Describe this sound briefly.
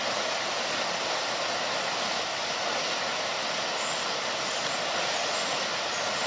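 Whitewater rapids of a mountain river rushing over rocks, a steady, unbroken rush of water.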